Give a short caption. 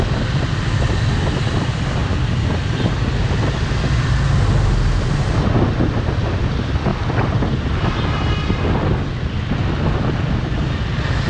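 Steady road-traffic noise heard from a moving motorbike among other motorbikes and trucks: a constant low rumble of engines, tyres and wind. Vehicle horns sound a few times.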